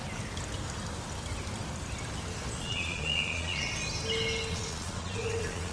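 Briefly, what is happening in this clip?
Outdoor ambience: birds singing off and on over a steady low rumble.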